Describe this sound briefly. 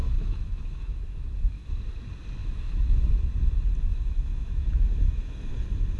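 Wind buffeting the microphone in a loud, gusting low rumble, over sea surf washing against the rocks, with a few faint ticks.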